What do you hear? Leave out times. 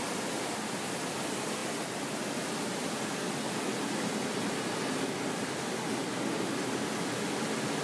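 Industrial crate washer running with its rotary drum filter: a steady, loud rush of water with no break.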